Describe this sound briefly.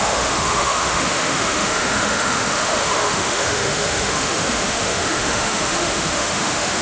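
Steady rushing of water pouring out of a tube waterslide's exit into the splash-down pool.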